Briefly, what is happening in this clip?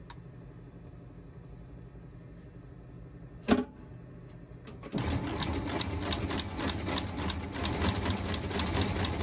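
A sharp knock.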